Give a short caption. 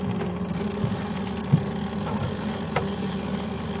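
Small outboard motor running steadily at trolling speed, with a few sharp knocks and clicks over it.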